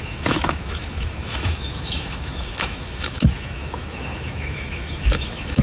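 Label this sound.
kindling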